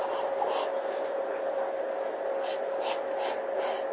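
Pencil strokes scratching on drawing paper as a figure is shaded: a few scattered strokes, then a quicker run of short strokes in the second half. A steady background hum runs underneath.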